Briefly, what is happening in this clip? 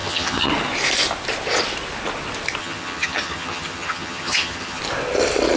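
Close-up chewing and biting of steamed chicken momo dumplings, with wet mouth clicks and smacks at irregular intervals.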